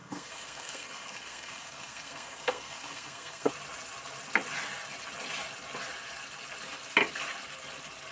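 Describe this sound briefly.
Food simmering in a steel pan on the stove, a steady sizzle with scattered small pops and clicks.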